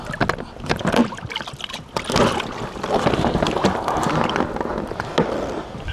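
Handling noise in an inflatable boat: rustling of clothing and gear with scattered sharp knocks as hands work a landing net and line by the boat's rubber tube.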